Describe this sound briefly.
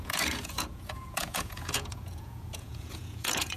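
Hard plastic toy car body panels being pulled off and snapped into place, giving irregular sharp clicks and clacks, with a steady low hum underneath.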